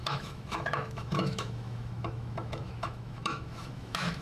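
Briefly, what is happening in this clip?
Screwdriver and hands working wiring and a Lucas voltage regulator box loose from a car's steel bulkhead: irregular small metallic clicks, clinks and scrapes.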